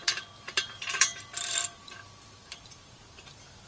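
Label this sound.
ratchet wrench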